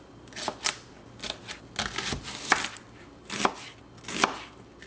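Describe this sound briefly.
Kitchen knife slicing green bell pepper on a cutting board.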